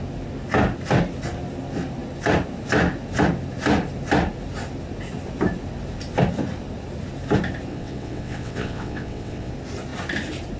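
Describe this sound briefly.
Cleaver chopping tomatoes on a cutting board.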